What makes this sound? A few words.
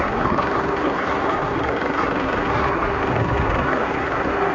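tractor engine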